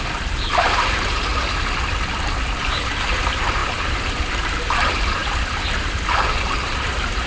Povoa Das Leiras, Portugal, well - PovoaDasLeirasWell
walk through the village with binaural microphones, from time to time manipulating objects. recorded together with Ginte Zulyte. Elke wearing in ear microphones, Ginte listening through headphones.